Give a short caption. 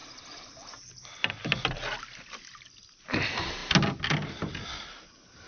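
River water sloshing and splashing at the side of a small aluminium boat as a hooked catfish is pulled up on the line.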